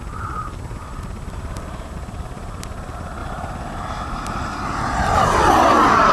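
Radio-controlled Cougar scale model jet passing close by in flight. Its whine is faint at first, swells loudly about four and a half seconds in, and its pitch dips and then climbs again as it goes past.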